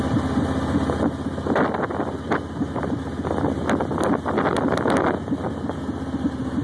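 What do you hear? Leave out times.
Car engine and road noise heard from inside a moving car: a steady hum.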